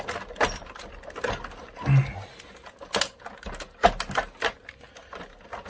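Hard plastic parts of the vintage Shogun Megazord and Titanus toys clicking, knocking and rattling as they are handled and fitted together, in irregular sharp clicks.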